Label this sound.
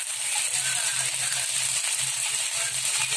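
frying food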